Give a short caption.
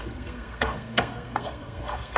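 A cooking spoon stirring vegetables through coconut milk in a nonstick frying pan, knocking against the pan in sharp, irregular clicks, about eight of them.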